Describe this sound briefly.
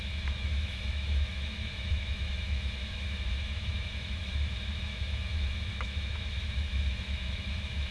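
Airbus A320 cabin noise while taxiing: the jet engines at idle heard from inside as a steady low rumble with a steady higher whine over it.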